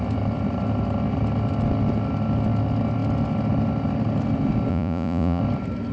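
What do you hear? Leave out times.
Caterpillar C13 diesel engine of an MCI D4500CL coach, heard from on board.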